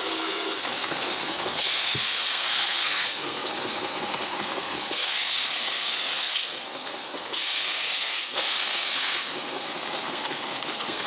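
Belt sander running, first on its own with a steady hum, then with a wooden accordion reed block (soniera) pressed onto the belt, giving a loud sanding hiss that swells and eases over several passes. The sanding stops suddenly near the end.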